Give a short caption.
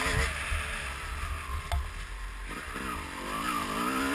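2004 Kawasaki KX250's single-cylinder two-stroke engine revving up and easing off over and over as the dirt bike is ridden over a trail, with a steady low wind rumble on the helmet-camera microphone and a few knocks from bumps.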